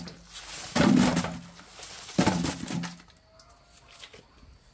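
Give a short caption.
Water splashing and pouring in a series of short bursts.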